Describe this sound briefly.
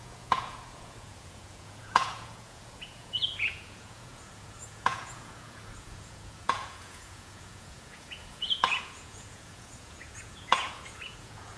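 Birds calling.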